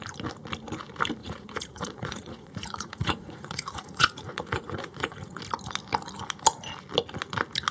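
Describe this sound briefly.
Close-miked chewing of raw croaker (민어), a dense, irregular run of small mouth clicks and bites that goes on without a break.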